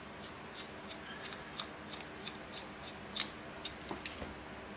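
Light metallic clicks and ticks of an inline adjustment tool being unscrewed from the inlet fitting of a Scubapro G250 second-stage regulator, with one sharper click a little past halfway.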